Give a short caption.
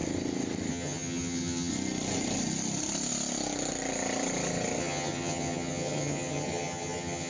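Motor vehicle engines running close by, loud and steady.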